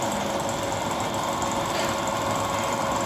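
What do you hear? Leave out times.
Restored 1920 American Junior metal lathe running on its electric motor: a steady mechanical whirr and rattle of belt, pulleys and gears.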